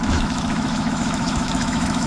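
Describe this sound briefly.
Boat's outboard motor running steadily at trolling speed.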